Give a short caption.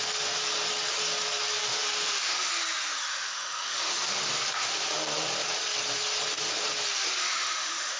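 Electric power tool running under load on plywood.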